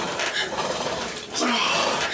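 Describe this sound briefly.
Breathing hard through the reps of a one-arm cable row.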